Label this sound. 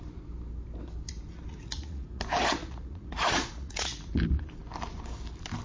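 plastic wrap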